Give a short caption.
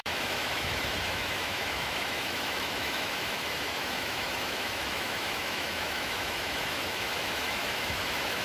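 Steady rain falling, an even hiss throughout, with a few low rumbles in the background.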